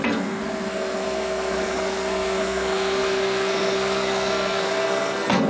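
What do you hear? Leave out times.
Cat 297C compact track loader's diesel engine running as the machine is driven, its pitch shifting up and down several times.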